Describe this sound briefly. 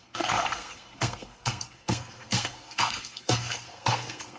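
Claw hammer striking and chipping floating ice in a chest freezer full of icy water: runs of sharp knocks and cracks, with water sloshing and splashing between them as the chunks are broken up and stirred by hand.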